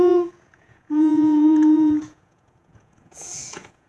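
A person humming long held notes on a steady pitch, two notes each lasting about a second, with a short break between; near the end a brief breathy hiss.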